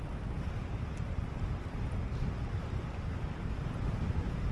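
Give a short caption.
Wind buffeting the microphone of a camera on a moving bicycle, a steady low rumble.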